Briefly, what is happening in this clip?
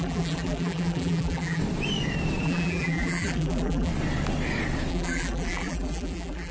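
A bird calling: a whistled note slides down.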